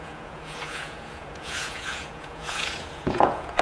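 Hands pressing and rubbing double-sided tape onto the edge of a vinyl banner, giving a few soft swishes. Near the end come several sharp knocks on the table as a hand roller is picked up and put to the banner.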